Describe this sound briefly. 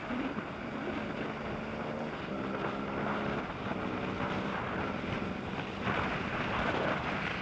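Dirt bike engine running hard under the rider, its note rising in pitch and dropping back several times as the bike accelerates and shifts.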